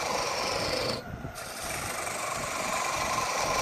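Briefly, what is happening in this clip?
Hand turning tool cutting a spinning wooden vase blank on a wood lathe.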